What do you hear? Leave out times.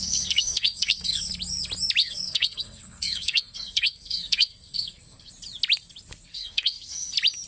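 Bar-winged prinia (ciblek) singing: rapid bursts of sharp, high chirps that sweep downward, repeated over and over with short gaps.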